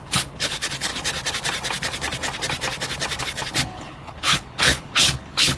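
A small damp white pad scrubbed back and forth on the vachetta leather handle strap of a Louis Vuitton Keepall 45, to clean off grime, with a rasping sound like sanding. A few separate strokes, then a quick run of rapid rubbing from about a half to three and a half seconds in, then separate strokes again near the end.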